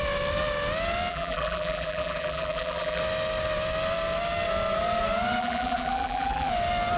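FPV quadcopter's electric motors and propellers whining in flight, heard from a camera mounted on the craft. The pitch wavers up and down with the throttle, climbing a little in the last couple of seconds.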